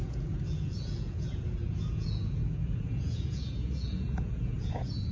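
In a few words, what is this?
bird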